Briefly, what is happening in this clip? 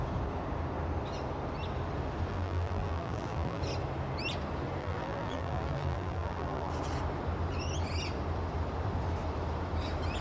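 Distant green waste garbage truck's diesel engine running with a steady low rumble.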